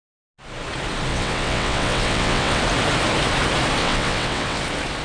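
Rain pitter-pattering on the roof of a narrowboat, a steady patter that fades in about half a second in and eases off toward the end.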